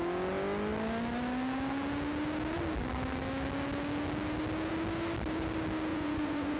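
Honda CBR650R's inline-four engine, fitted with an Akrapovic titanium full-system exhaust, accelerating under way. Its pitch climbs, dips at a gear change about three seconds in, climbs again, then breaks at a second shift and slowly falls near the end, over a steady rush of wind.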